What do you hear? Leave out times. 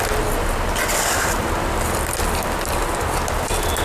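Scissors cutting Velcro strips, with scattered small clicks and rustles of handling, over a steady low background hum.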